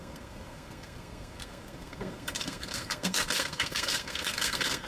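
Plastic packaging of a pack of soft-plastic lizard baits being handled and opened: a quick run of sharp crinkles and clicks starting about halfway in.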